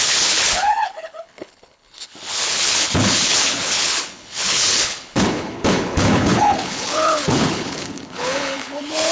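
Fireworks going off in quick succession: loud hissing rushes of rockets launching, and a run of sharp bangs from bursting shells between about three and eight seconds in.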